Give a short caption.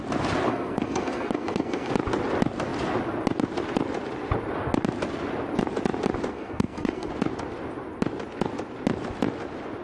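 Aerial fireworks display.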